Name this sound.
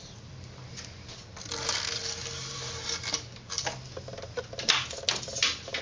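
potter's wheel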